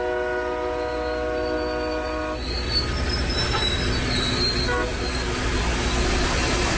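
Air horn of a Loram RG-401 rail grinder train sounding one multi-note chord for about three seconds, then the train rumbling past, growing louder near the end as the grinding units working the rail come by.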